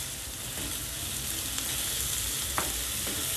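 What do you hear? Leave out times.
Chopped onion, garlic and ginger sizzling in hot oil in a non-stick frying pan, stirred with a wooden spatula.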